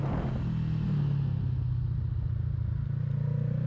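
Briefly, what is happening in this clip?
Riding a sport motorcycle.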